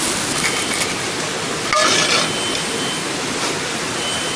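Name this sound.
utensil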